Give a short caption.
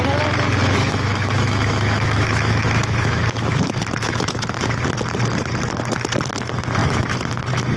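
Open vehicle on the move: a steady low engine hum under heavy wind rushing and buffeting on the phone's microphone. The hum drops out briefly a few times.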